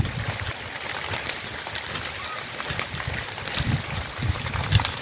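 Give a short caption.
Wildfire burning through dry grass and brush: a steady crackle of many small pops over a hiss. A few low thumps come through.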